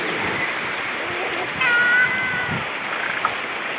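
A bird gives a short, high mewing call about two seconds in, its pitch falling slightly, over a steady hiss of wind and small waves washing on a pebble shore; a fainter call follows near the end.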